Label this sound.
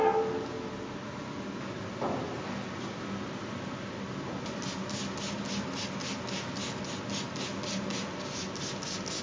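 rubbing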